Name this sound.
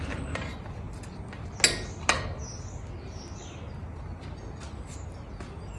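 pot hanger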